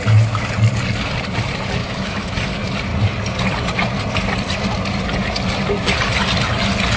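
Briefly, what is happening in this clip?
Water pouring from a large plastic water can into a big metal cooking pot of chopped vegetables.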